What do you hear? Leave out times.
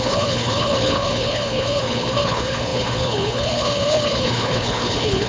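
High-speed handheld rotary tool with an abrasive surface-conditioning disc grinding a metal mating surface on an engine: a continuous whine over a hiss, its pitch dipping and recovering as the disc is pressed into the metal.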